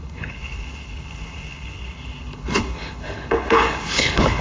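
A person drawing on a disposable vape: a soft, steady hiss of air through the device for about two and a half seconds. Then come a few small clicks and a breathy exhale of vapour near the end.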